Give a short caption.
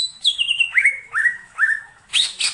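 Male cucak ijo (green leafbird) singing. It gives runs of quick, loud notes that mostly slide down in pitch, broken by short pauses and a few sharp chips.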